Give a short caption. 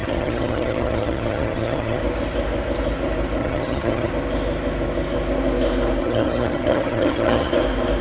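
Forklift engine running steadily.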